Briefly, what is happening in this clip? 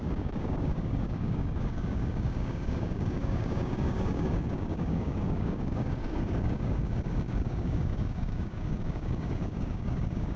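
Kawasaki Z900's inline-four engine running steadily at highway cruising speed, mixed with wind rushing over the microphone.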